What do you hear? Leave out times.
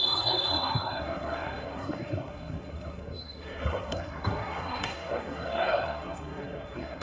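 A basketball being dribbled and bounced on a gym court, mixed with players and spectators talking and calling out in an echoing hall.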